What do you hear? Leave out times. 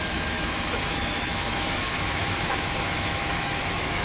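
After a brief silence, the steady hum and airflow of a parked Boeing 737-800's cockpit ventilation and equipment fans, with a few light clicks.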